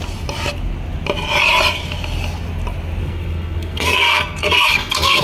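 Rasping scrapes of roasted flour being stirred and scraped in a metal pan, with louder, quicker strokes in the last two seconds.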